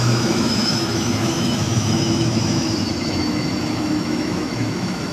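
Hornby OO gauge Class A1 'Tornado' model locomotive running past with its electric motor whining. The whine is loudest about half a second in and then slowly fades as the train moves away.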